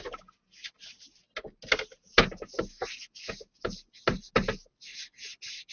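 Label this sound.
rubbing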